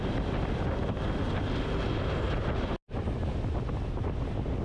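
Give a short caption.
Power boat under way: heavy wind buffeting on the microphone over the rush of water past the hull and the boat's engine.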